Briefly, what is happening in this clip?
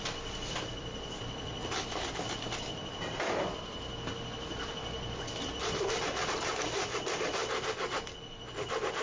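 A blade sawing back and forth through a large tuna carcass, in several spells of rapid rasping strokes.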